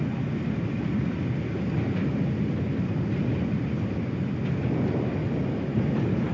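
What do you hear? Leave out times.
A Bangladesh Railway intercity train running at speed, heard from the outside of a coach: a steady rumble of wheels on the rails with wind.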